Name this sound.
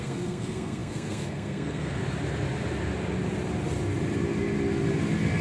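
traffic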